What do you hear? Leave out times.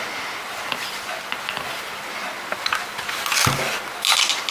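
Screwdriver working the grip-frame screws of an Uberti replica Colt 1860 Army revolver: scattered small metal clicks and taps as the blade seats in the screw heads and the steel parts knock together.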